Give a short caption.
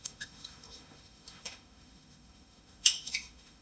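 Nylon trimmer line being wound by hand onto the plastic spool of a Stihl AutoCut 25-2 trimmer head: faint scratching and small clicks as the line slides and rubs on the reel.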